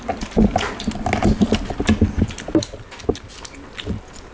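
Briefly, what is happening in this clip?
Two people eating rice and curry with their hands close to a table microphone: chewing and lip-smacking in many quick, irregular clicks, with fingers mixing food on the plates.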